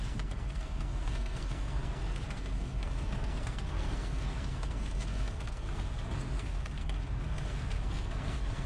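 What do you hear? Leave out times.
Steady rain on a moving vehicle, heard from inside the cabin over a constant low road and engine rumble.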